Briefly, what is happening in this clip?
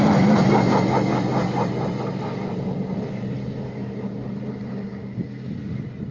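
A lifted pickup truck driving past at speed across sand.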